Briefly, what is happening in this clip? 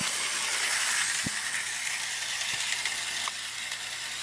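Cheap model steam locomotive's small motor and gears running at under 30% throttle: a loud, rattly buzz with a high hiss that starts suddenly, the engine shaking as it goes.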